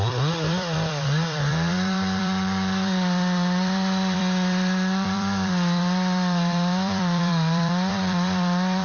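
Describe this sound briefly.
Hyundai Turbo 650 two-stroke chainsaw. It is revved in quick blips.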